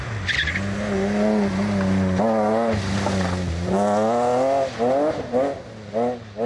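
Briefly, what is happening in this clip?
BMW 3 Series rally car engine running hard on a stage.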